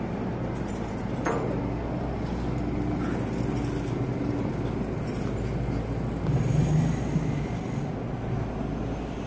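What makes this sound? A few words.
street traffic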